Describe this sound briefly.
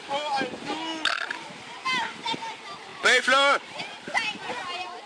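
Scattered voices of people chatting around a swimming pool.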